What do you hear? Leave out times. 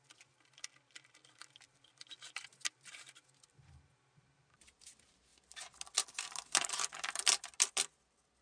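Small plastic one-handed bar clamps clicking and rattling as they are ratcheted onto stacked handle scales during a glue-up. The clicks come in bursts of rapid clicks.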